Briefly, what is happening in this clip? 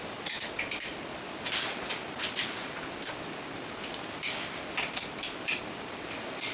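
Steel open-end wrench clicking and clinking on the hollow lock nuts of a Demag ZBV lifting motor's brake as they are tightened to lock in the set air gap: a light scatter of short, sharp metallic clicks at uneven intervals.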